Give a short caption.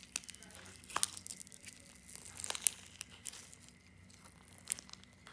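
Clear slime being kneaded by fingers with plastic beads, foam balls and star confetti in a plastic tub: scattered small crackles and clicks, a few of them sharper.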